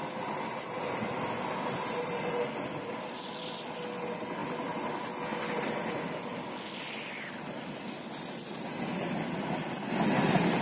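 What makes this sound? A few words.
freight train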